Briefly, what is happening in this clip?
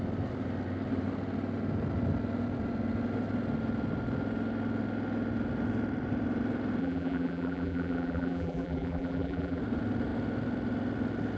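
Yamaha Ténéré 700's 689 cc parallel-twin engine under way on the road.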